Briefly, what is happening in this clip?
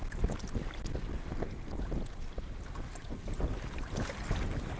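Wind buffeting the microphone in uneven gusts, over water rushing and slapping against the hull and outriggers of a Hobie Adventure Island sailing kayak driving through 2 to 3 ft chop.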